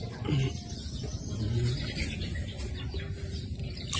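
A bird calling in low notes: a falling call about half a second in, then a lower held note near two seconds. Water from a tap starts running near the end.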